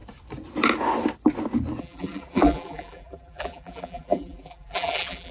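A rigid cardboard gift box being handled and its lid opened: a few short knocks and scrapes of card, the sharpest about two and a half seconds in, then a brief rustle of tissue paper near the end.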